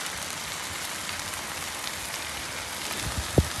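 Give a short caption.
Shaved ribeye, peppers and onions sizzling on a Pit Boss Ultimate Griddle's flat top under a bun set on to steam, a steady hiss.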